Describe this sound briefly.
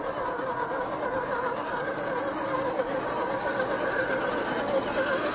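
Brushed 540 45T electric motor and gear train of a 1/10 scale RC rock crawler whining as it climbs rocks and mud. The pitch wavers up and down with throttle and load, with brief dips where the motor eases off.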